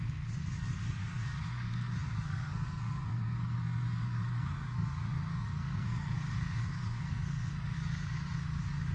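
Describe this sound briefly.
Small engines of walk-behind hay mowers running steadily under load while cutting grass.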